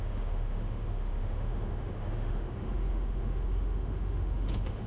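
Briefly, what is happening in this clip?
Heavy tow truck's diesel engine running at low speed, heard from inside the cab as a steady low rumble.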